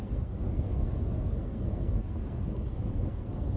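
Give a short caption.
Steady low road and engine rumble heard from inside the cabin of a moving car.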